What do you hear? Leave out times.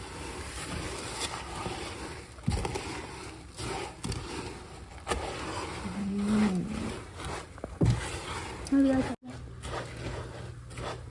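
A spatula stirring cereal into sticky melted marshmallow in a metal pot: an uneven crunching, scraping shuffle with a few sharp knocks of the spatula against the pot.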